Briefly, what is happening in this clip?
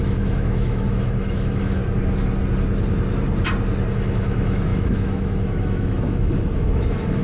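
A boat's engine running steadily with an even low drone.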